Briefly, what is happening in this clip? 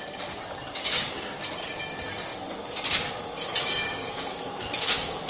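1898 Furnival hot-tube-ignition gas engine running and driving a printing press through line shafting and belts.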